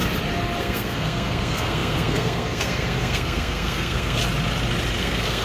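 Steady low engine hum of an idling large vehicle, with a few faint light clicks over it.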